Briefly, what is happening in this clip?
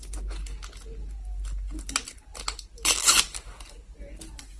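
Clear plastic bag crinkling and rustling on and off as a booster pack is slid in and handled, with the ripping peel of a seal sticker pulled from its backing sheet.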